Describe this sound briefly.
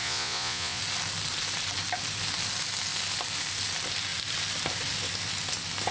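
Meat-wrapped carrot and komatsuna rolls frying in hot fat in a pan, a steady sizzle throughout, with a few faint ticks.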